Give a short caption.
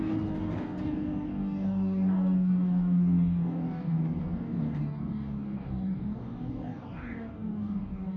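Alexander Dennis Enviro200 single-deck bus heard from inside the saloon, its diesel engine driven hard with a steady drone.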